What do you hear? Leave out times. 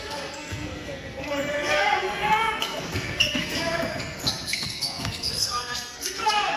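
Basketball bouncing on a hardwood gym floor during a game, with players and spectators calling out, echoing in a large gymnasium.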